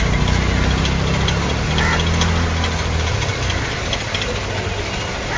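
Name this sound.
vehicle engine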